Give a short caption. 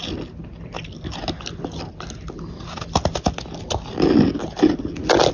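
Close-miked chewing and crunching of freezer and humidifier frost: crisp crunches coming in bursts.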